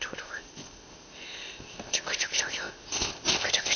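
A soft whispered voice with scattered clicks and rustles of handling, the clicks coming thicker in the second half.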